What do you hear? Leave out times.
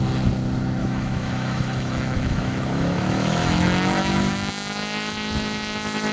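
A radio-controlled aerobatic model plane's engine runs just after being started with a hand-held electric starter, its pitch sweeping up and down as the throttle is worked.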